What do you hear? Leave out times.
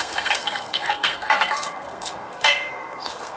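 Light clicks and taps of metal parts on a British Seagull outboard being handled.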